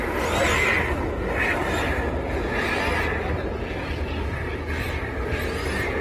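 Radio-controlled drift cars' electric motors whining, the pitch swinging up and down in quick repeated arcs with the throttle, over a steady background din.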